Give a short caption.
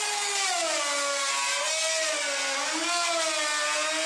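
Handheld router running at full speed and cutting out a wooden bulkhead along a screwed-down template.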